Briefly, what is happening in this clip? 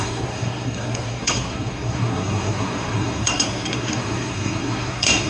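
Scattered sharp metal clinks and taps, about ten of them, as a hand tool works a fitting on a sensor faucet's solenoid valve.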